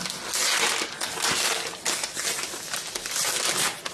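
A trading-card booster pack's wrapper crinkling in the hands and being torn open, in irregular rustling bursts.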